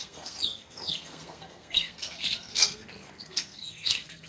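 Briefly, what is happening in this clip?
A flock of finches and other small cage birds in an aviary chirping and twittering almost without pause, many high, short calls overlapping, with now and then a sharp click or flutter.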